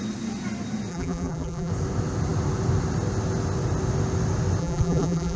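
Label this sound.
airliner cabin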